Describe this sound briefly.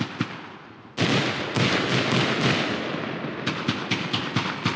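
Riakeo "Wollust" compound fireworks cake firing: shots and aerial bursts with dense crackling, coming in waves. It goes quieter.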